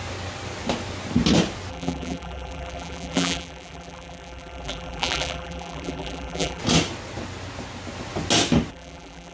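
A hand pop-rivet tool being squeezed to set pop rivets, giving about five sharp clacks spaced one to two seconds apart.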